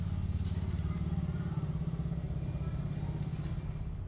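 A motor vehicle's engine running in the background, a low, steady rumble that eases off near the end. A brief light rustle comes about a second in.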